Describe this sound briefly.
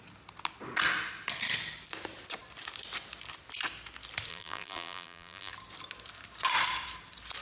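Blue slime with foam beads being poked, squeezed and pulled apart by fingers.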